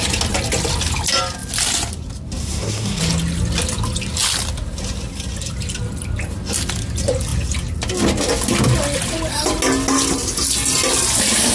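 Water splashing and trickling, with scattered sharp clicks and knocks, several of them close together near the end.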